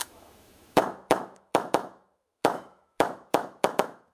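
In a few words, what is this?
pistol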